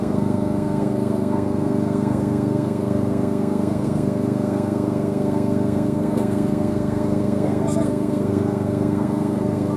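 A small engine running at a steady speed: a continuous, even drone.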